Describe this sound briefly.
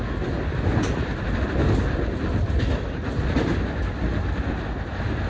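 Keikyu New 1000 series electric train running, heard from inside the front car: a steady rumble of wheels on rail.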